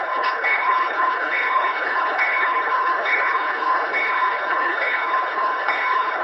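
Locomotive bell effect from a Soundtraxx Tsunami sound decoder in a Walthers HO-scale EMD E9A model, played through the model's small onboard speaker. The bell rings at an even pace, a little faster than once a second, for about eight strokes, then stops near the end, over a steady engine noise from the same decoder.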